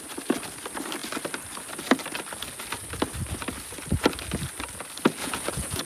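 A series of sharp knocks and clacks at an uneven pace, roughly one to two a second.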